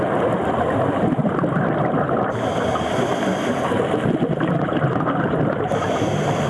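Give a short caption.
Steady, muffled rushing noise of water picked up underwater by a waterproof compact camera's built-in microphone, with no housing around it.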